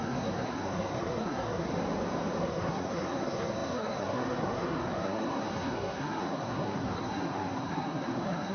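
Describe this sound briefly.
Paint spray booth's ventilation fans running: a steady roar of moving air with a faint high whine.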